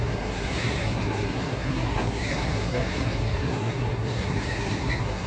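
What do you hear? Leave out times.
Freight train of open wagons rolling past at a steady speed, its wheels running on the rails in a continuous, even noise.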